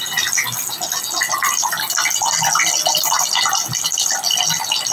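Thick vegetable gravy bubbling in a clay handi, a soft scatter of small irregular pops and plops. It keeps boiling on the heat held in the clay pot though the gas flame is off.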